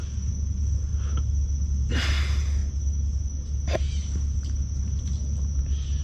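Insects trilling steadily on one high note over a low steady rumble. A short rustle about two seconds in and a sharp click near four seconds.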